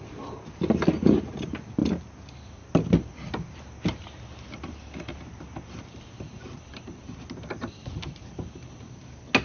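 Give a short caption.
Steel clamps being handled and fitted onto a glued timber beam: a sliding bar clamp and C-clamps giving irregular sharp metal clicks and knocks, with a short squeak now and then.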